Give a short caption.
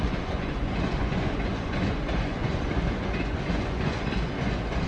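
Spirit of the Outback long-distance passenger train rolling past, wheels clicking over the rail joints.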